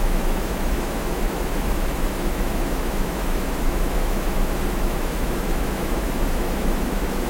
room tone quiet cellar with distant noises
recorded with Sony PCM-D50, Tascam DAP1 DAT with AT835 stereo mic, or Zoom H2